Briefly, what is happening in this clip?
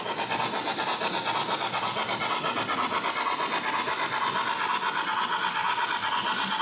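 Digital-controlled model railway locomotives running steadily around the layout: a continuous motor hum with wheel noise on the track.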